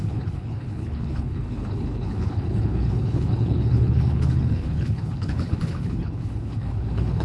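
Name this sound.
truck engine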